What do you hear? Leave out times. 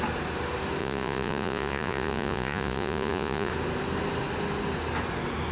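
Tracked excavators' diesel engines running steadily while the machines dig and swing their buckets in mud, with a pitched whine that wavers slightly.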